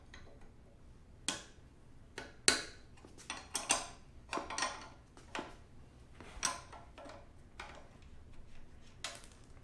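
A wrench clinking on the steel bolts and bracket of a go-kart's rear brake caliper as the caliper is unbolted: irregular metallic clinks and taps, the sharpest about two and a half seconds in.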